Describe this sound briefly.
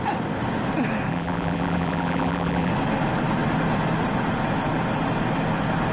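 Steady engine and traffic noise at a truck stop.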